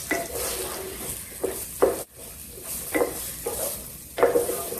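Diced onion sizzling in olive oil in a frying pan, stirred with a wooden spoon: about eight scrapes of the spoon against the pan over a steady hiss of frying.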